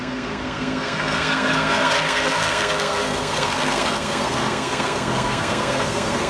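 Race vehicle engines running hard as cars and trucks pass on the circuit, swelling to their loudest about one and a half seconds in.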